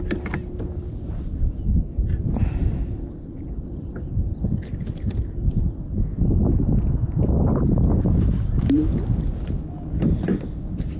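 Wind noise on the microphone with scattered light clicks and knocks as a small fish is unhooked with pliers in a plastic kayak; the rumble swells louder for a couple of seconds past the middle.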